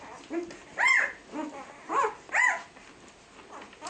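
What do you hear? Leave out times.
Seven-day-old flat-coated retriever puppies squeaking and whimpering while nursing: many short, high, bending calls in clusters, with quieter gaps between.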